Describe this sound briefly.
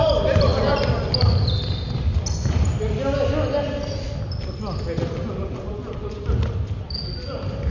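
A basketball bouncing on a hardwood gym floor amid players' voices calling out, the sounds echoing in a large gymnasium.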